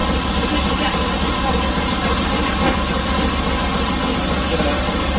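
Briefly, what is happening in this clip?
Vee-twin steam engine of a steam yacht (7-inch cylinders, 8-inch stroke, slip-eccentric valve gear) running steadily under way, with the even mechanical clatter of its moving rods and valve gear.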